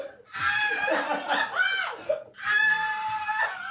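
Men laughing hard in high-pitched bursts broken by breaths, with one long, held high squeal of laughter about two-thirds of the way in.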